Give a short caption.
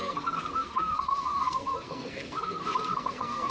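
Several caged zebra doves (perkutut) cooing: phrases of quick, repeated bubbling notes that overlap one another, broken by short pauses.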